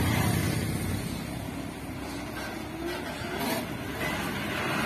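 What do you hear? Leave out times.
Heavy diesel trucks driving past on a rough dirt road.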